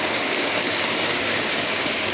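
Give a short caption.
Märklin H0 model train, an electric locomotive hauling a long rake of Ommi51 hopper wagons, running on the layout: a steady rolling rumble of metal wheels on track with motor hum.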